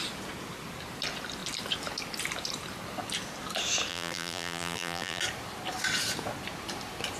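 Eating sounds: a scattered run of small sharp clicks and wet mouth noises of food being handled on a plate and chewed.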